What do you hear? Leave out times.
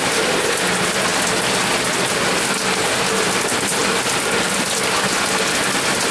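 Steady rain falling, a dense, unbroken patter of drops.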